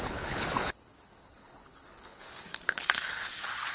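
Steady wind noise on the microphone for about the first second, then, after a sudden cut, reeds rustling and crackling with a few sharp snaps as someone pushes through them to pick up a shot duck.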